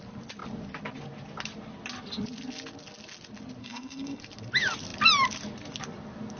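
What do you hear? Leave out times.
Light clicks and rustles of plastic toy capsules and small wrapped doll pieces being handled.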